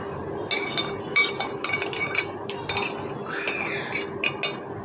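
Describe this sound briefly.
A metal spoon clinking and scraping against a stainless steel pan as milk pudding is scraped out into a bowl: a series of light, irregular clinks.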